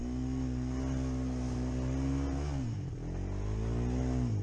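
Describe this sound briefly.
Honda Recon ATV's single-cylinder engine running under throttle.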